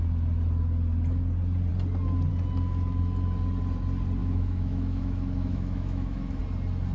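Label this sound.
boat motor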